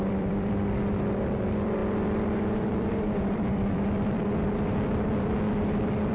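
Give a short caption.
Vintage Formula Ford's Ford Kent 1600 crossflow four-cylinder engine running hard at high revs under racing, heard from the cockpit, with wind rushing past. Very loud throughout, the engine note mostly holding a steady pitch.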